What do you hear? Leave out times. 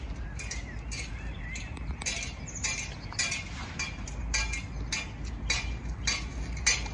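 Birds calling.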